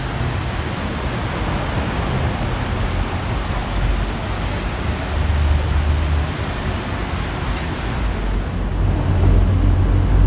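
Outdoor city ambience of a shallow river flowing over stones, mixed with road traffic, as a steady rushing noise. About eight and a half seconds in it gives way to a louder low engine rumble with a steady hum, typical of a bus or other large vehicle.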